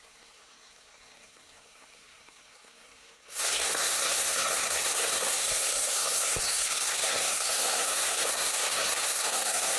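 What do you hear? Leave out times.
Small river fish deep-frying in hot oil in a metal pot.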